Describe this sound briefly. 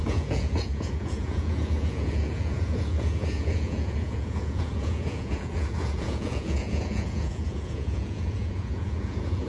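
Covered hopper grain cars of a CSX freight train rolling past close by: a steady rumble, with wheels clicking over the rail joints.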